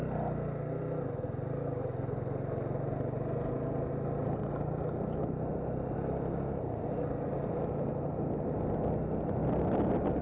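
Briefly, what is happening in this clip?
Motorcycle engine running at low speed.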